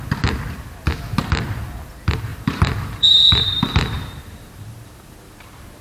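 Volleyball bounced about a dozen times, at an uneven pace, on the hardwood court floor before a serve, each bounce echoing in the hall. A referee's whistle sounds once for under a second near the middle, the signal to serve.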